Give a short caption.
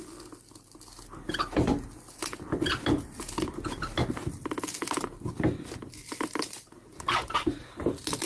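Sharp knocks and cracks as a worn heel block is levered and pried off a shoe with a metal tool.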